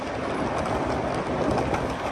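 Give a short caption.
Wheeled suitcase rolling over paving slabs: a steady rattling rumble.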